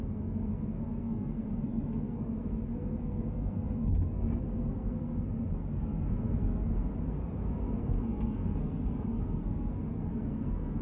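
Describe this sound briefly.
A moving car's road and engine noise heard from inside the car.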